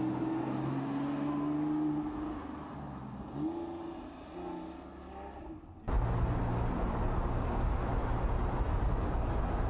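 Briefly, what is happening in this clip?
Porsche 911 Speedster (997)'s 3.8-litre flat-six engine accelerating and running through the gears, its pitch rising and falling with the shifts. The sound changes abruptly a few times as the shots cut, with one stretch of dense, low engine and road noise from close alongside.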